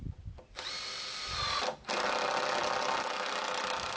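Cordless drill running under load into a wooden board, after a few soft knocks: a run of about a second, a brief stop, then a longer steady run.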